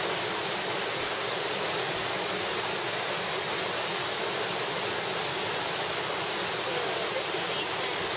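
Whitewater river rapid: a steady, loud rush of water crashing over rocks and through standing waves.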